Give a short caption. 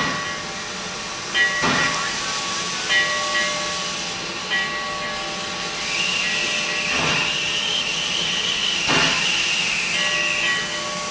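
Steam hissing steadily from the open cylinder cocks of the 1870s 2-6-0 wood-burning steam locomotive Glenbrook as it moves slowly.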